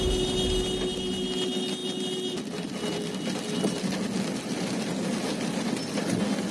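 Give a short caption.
Steady road and engine noise inside a vehicle driving in the rain.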